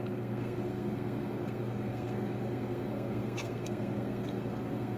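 Ground-meat sauce being spooned onto potato wedges in a pan: soft squishes and a few faint clicks of the spoon, the clearest about three and a half seconds in, over a steady low hum.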